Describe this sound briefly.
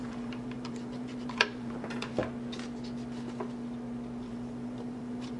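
Stiff card-stock paper petals rustling and crinkling as they are handled, pressed and wrapped around a rolled paper rose centre, with scattered small clicks and taps.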